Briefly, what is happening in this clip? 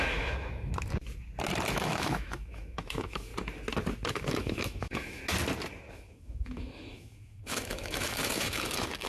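Plastic snack packets crinkling in irregular bursts as they are handled and put into a wire shopping cart, with a few sharper knocks.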